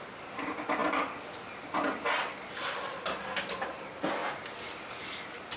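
Scissors snipping through pinned pattern pieces, in two short runs of cuts, then a sharp click as the scissors are set down. The cut pieces then rustle and slide across a wooden tabletop.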